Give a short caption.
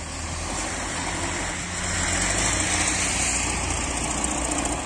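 Diesel engine of a wheeled tractor with a front snow blade running steadily while it pushes snow.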